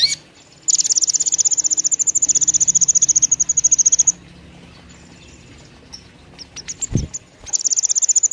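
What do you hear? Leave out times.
Van Hasselt's sunbird (kolibri ninja) singing.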